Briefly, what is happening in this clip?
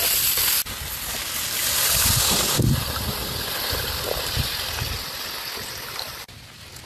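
Cubes of squash sizzling in hot oil in a steel wok, with many small crackles and the scrape and clink of a metal spatula stirring them.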